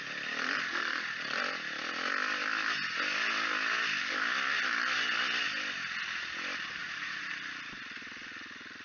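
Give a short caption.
The single-cylinder four-stroke engine of a KTM 250 XC-F enduro motorcycle revving up and down as it is ridden hard over rough dirt track. The bike clatters and knocks over the bumps.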